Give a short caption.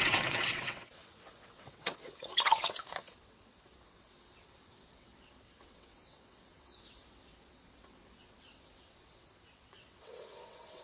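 Many small balls clattering and splashing as they pour into a shallow tray of water: a dense, fast patter of clicks over a watery wash.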